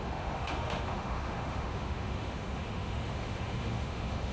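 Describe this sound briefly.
Steady low outdoor rumble of traffic and air noise.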